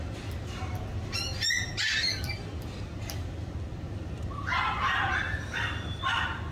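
Toy Pomeranian puppy at play with a pink rubber toy, giving high-pitched squeaks and yips: two sharp squeaks about one and a half seconds in, then a run of short repeated squeaks from about halfway on.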